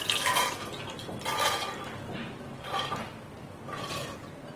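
Soaked toor dal and its water sliding from a glass bowl into a metal pressure cooker: soft wet splashes and drips, in four or five separate pours about a second apart.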